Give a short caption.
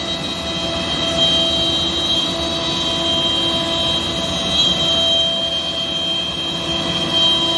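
Thermwood CNC router's spindle running and cutting grooves into a wooden sheet: a steady high whine over the rough noise of the cut.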